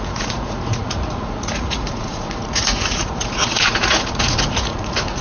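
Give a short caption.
Foil trading-card pack wrappers being torn open and crinkled by hand: faint crisp rustles and crackles.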